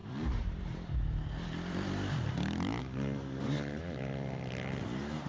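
Motorcycle engine revving up and down several times, fading in over the first half-second.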